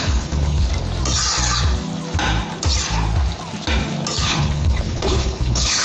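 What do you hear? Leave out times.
A spatula stirring thick chicken gravy in a kadai.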